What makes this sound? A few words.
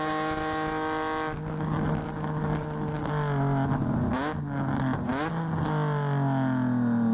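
car engine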